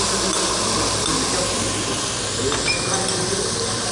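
A few sharp clinks of a spoon against a small bowl and a stainless steel pot as chopped olives are added, over a faint steady sizzle from the pan.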